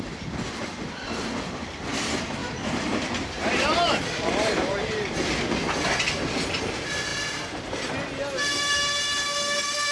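A caboose and gondola cars of a slow freight train rolling past close by, wheels clicking over the rail joints. Wavering wheel squeals come about halfway through, and a long, steady, high squeal starts near the end.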